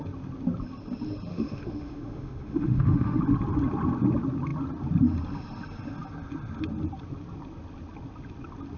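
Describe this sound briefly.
Scuba diver breathing through a regulator, heard underwater.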